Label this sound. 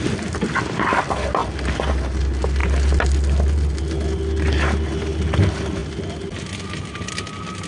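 plastic packet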